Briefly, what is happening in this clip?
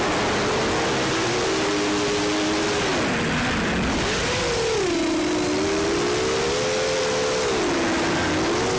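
Brushless motors and 7-inch three-blade props of an FPV quadcopter, heard from the craft itself: a loud, continuous whine whose pitch rises and falls with the throttle.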